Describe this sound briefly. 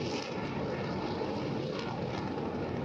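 Sukhoi Su-30MKM fighter's twin turbofan jet engines running at high power through a low display pass and climb-away, a loud, steady jet noise.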